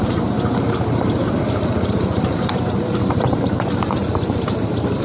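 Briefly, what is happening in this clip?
Distant rural village ambience.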